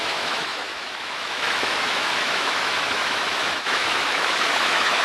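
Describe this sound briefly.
Dense splashing and churning of water as a crowded tank of young hybrid magur catfish thrash at the surface to feed.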